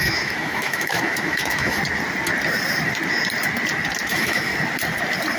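Twigs and branches cracking and snapping underfoot and against the body while pushing on foot through a dense willow thicket: a scatter of sharp cracks, the loudest about a second in. A faint steady high whine runs underneath.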